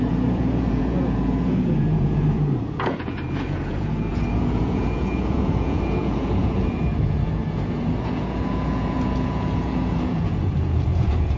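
Hidromek 102B backhoe loader's diesel engine running, its revs dropping about one and a half seconds in, with a sharp knock just after. Its reversing alarm then beeps steadily for about four seconds, and the engine picks up again near the end.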